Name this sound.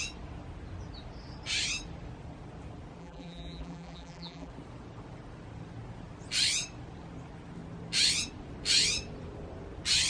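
mockingbird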